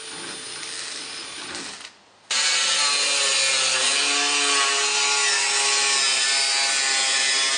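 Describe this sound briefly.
Angle grinder with a cutting disc slicing through a car's sheet-steel front wing, its whine dipping and rising in pitch as the disc bites into the metal.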